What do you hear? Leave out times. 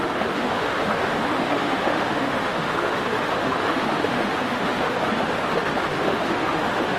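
Shallow stream running over rocks.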